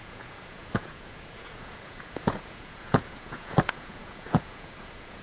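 Boot kicking the base of a wooden shelter support pole to drive it in: about six sharp knocks at uneven intervals, the loudest near the middle.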